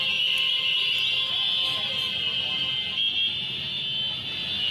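Large street crowd and motorbikes in procession: a steady shrill high-pitched din over a low rumble of engines and crowd noise.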